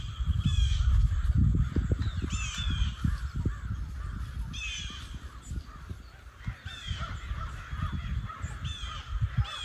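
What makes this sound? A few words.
birds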